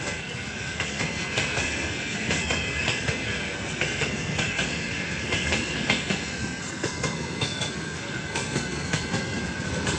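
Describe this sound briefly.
Freight train of open-top gondola wagons rolling past at close range behind a 3ES5K "Ermak" electric locomotive. The wheels clatter over the rail joints in a rapid, uneven rhythm.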